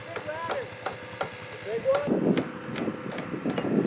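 Hammer striking wood or nails in a quick, steady run of sharp knocks, about three a second.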